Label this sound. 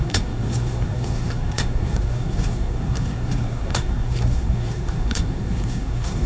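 trading cards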